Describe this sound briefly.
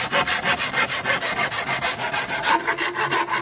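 Hand saw cutting through wood in fast, even strokes, in several bouts separated by short pauses.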